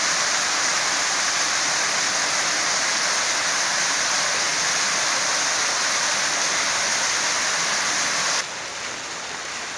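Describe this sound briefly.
Fountain jets splashing onto a stepped stone cascade: a steady rush of falling water.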